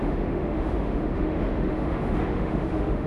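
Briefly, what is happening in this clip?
New York City subway train running, a steady rumble that grows slightly louder.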